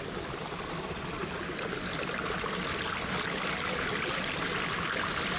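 Shallow waterfall stream running over rock and splashing around bare feet and cupped hands: a steady rush of water that grows a little louder.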